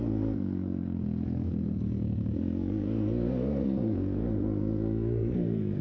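Thumpstar 140cc pit bike's single-cylinder four-stroke engine running hard under a rider, its pitch rising and falling as the throttle is worked through the middle and later part.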